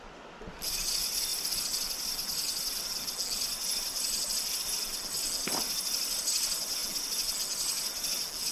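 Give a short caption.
Shallow river running over stones.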